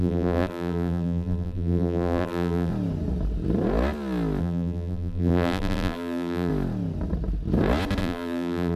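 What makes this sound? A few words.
motorcycle exhaust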